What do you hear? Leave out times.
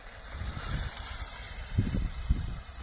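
Thunder Tiger Sparrowhawk DX II radio-controlled drift car driving on asphalt, its high whine rising and falling.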